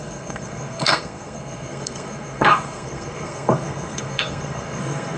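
Motorcycle brake caliper parts clinking and knocking as the caliper halves are handled: four short knocks, the loudest about two and a half seconds in.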